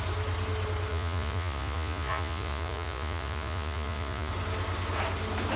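Diesel engine of heavy earthmoving machinery running steadily, deep and low-pitched with a steady hum above it.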